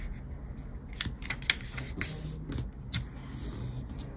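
Sheet of two-colour origami paper being folded, pressed flat and opened by hand: faint scattered rustles and crisp ticks of the paper creasing.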